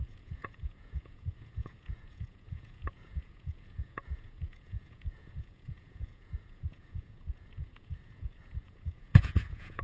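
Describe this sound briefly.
Mountain bike rolling fast over a gravel forest track: a low rumble of rapid, uneven thumps from the tyres and bike.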